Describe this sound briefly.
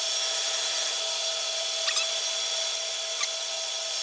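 Centec 2B milling machine running in horizontal mode, a disc cutter on its arbor cutting a metal bar: a steady machine whine with hiss and a few light ticks.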